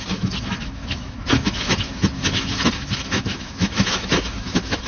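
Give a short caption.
Hands pressing and squeezing slime: soft crackling with small pops and sticky clicks as air pockets in the slime burst.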